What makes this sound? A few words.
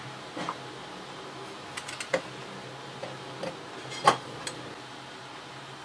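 camera lens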